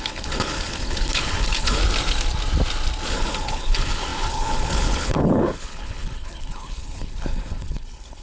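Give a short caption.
A bicycle ridden over a rough, cracked tarmac path.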